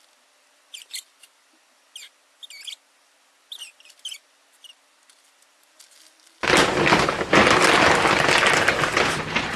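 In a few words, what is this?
plastic bag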